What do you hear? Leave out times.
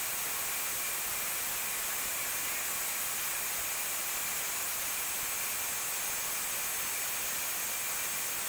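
Homemade sawmill running steadily: a constant hissing mechanical noise with a few thin, even whining tones and no change in pace.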